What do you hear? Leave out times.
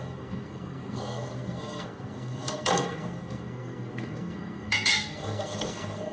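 A steel spoon clinking against an empty stainless steel kadai.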